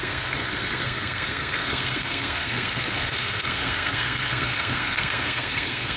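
Minced beef with onion and tomato paste sizzling in a nonstick frying pan, a steady hiss as the last of its moisture cooks off, with a couple of faint clicks.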